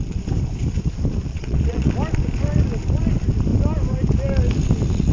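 Wind noise on the microphone and the tyres of a Canyon Grail gravel bike rumbling over a leaf-covered dirt trail while riding, a steady low rushing.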